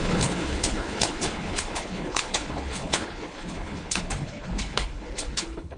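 Kitchen scissors snipping a green chili pepper into a pot, with irregular sharp snips about two or three a second, over the bubbling of boiling ramyeon broth that fades toward the end.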